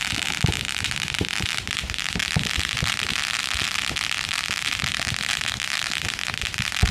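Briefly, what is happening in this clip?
Ground firework crackling with a dense stream of rapid pops.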